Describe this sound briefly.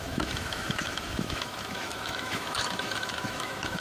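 Quarter horse gelding loping on soft arena dirt.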